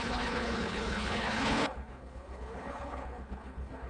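DJI Mavic Air 2 drone's motors and propellers whining as it lifts off and hovers, a stack of tones wavering in pitch. About two seconds in the sound changes abruptly to a softer hum as the drone flies overhead, its pitch swinging up and down.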